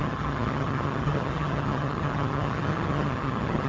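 Wind buffeting the microphone over the steady drone of a BMW R 1200 GS motorcycle and its tyres cruising at motorway speed.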